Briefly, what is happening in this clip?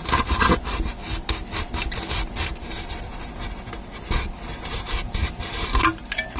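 Razor blade scraping cured epoxy off a loudspeaker horn's flange.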